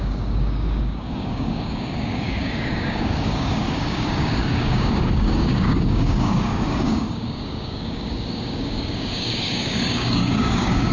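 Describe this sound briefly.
Heavy diesel dump trucks hauling snow drive past on a wet street: engines running and tyres on the wet pavement.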